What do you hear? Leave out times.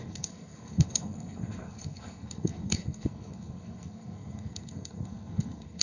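Irregular light clicks and knocks, with a few louder knocks, as logs are arranged in a wood-burning stove that is burning poorly, over a low steady hum.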